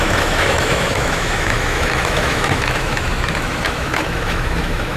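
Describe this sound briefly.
HO-scale model train with a sound-equipped EMD GP30 locomotive rolling past, pulling passenger cars. There is a steady running noise, and the wheels click irregularly over the track.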